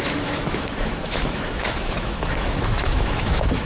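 Footsteps of a person walking at a steady pace, about two steps a second, fairly faint.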